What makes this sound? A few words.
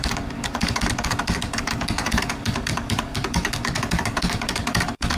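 clicking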